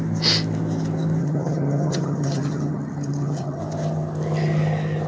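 A steady low hum with overtones, with faint scrapes and a few soft clicks of a gloved hand handling and rubbing dirt off a freshly dug relic.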